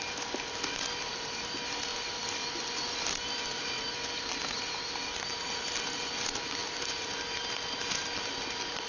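Hands turning a tin can and pressing pieces of paper onto it: faint rustling with scattered light clicks and taps, the sharpest about six and a half seconds in, over a faint steady hum.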